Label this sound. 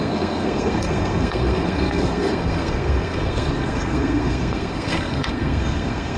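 outdoor ambience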